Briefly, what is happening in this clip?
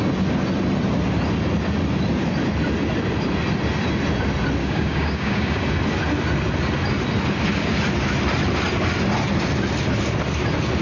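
Freight cars of a Union Pacific manifest train, tank cars and covered hoppers, rolling steadily past close by. The steel wheels rumble on the rail with a repeating clickety-clack of wheels over the track.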